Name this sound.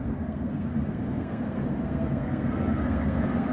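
tram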